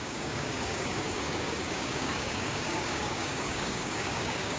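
Fast-flowing floodwater rushing through a street: a steady, even rush of water with no break.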